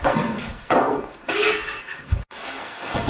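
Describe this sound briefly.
A few sharp knocks and rattles from a glass-panelled door being handled.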